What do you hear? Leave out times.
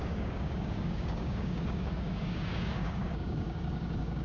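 Motorcycle engine running steadily under way at road speed, a continuous low drone with wind noise rushing over it.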